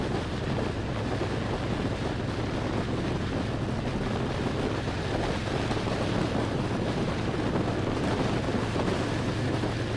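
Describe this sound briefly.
Harley-Davidson Road Glide's V-twin engine running at a steady cruise, with heavy wind noise on the microphone.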